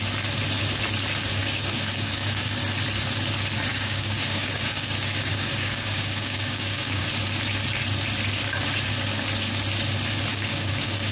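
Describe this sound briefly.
Chicken pieces sizzling as they fry in hot oil in a pan, with a steady low hum underneath.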